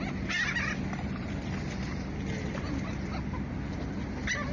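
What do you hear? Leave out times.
Gulls squawking overhead.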